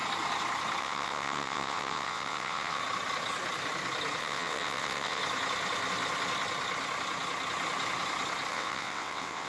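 Heavy truck diesel engine idling steadily close by.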